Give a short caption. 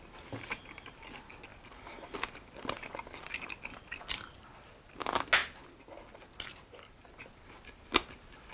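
A person biting and chewing fried, sauce-coated chicken wings.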